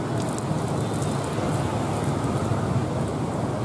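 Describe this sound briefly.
Steady street background noise: an even rumble and hiss with no clear single source.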